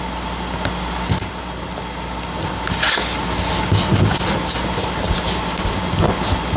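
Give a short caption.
Paper and cardstock being handled and pressed down on a cutting mat: light taps, crinkles and rustles.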